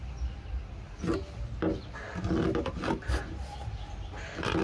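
Handling noise of a blue PVC pipe: a few knocks and short bursts of rubbing and clatter as the plastic pipe is turned and moved in the hand, with one sharp knock about two seconds in.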